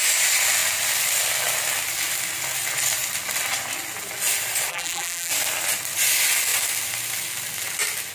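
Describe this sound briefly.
Tomato dosa batter sizzling on a hot dosa pan as it is ladled on and spread in circles.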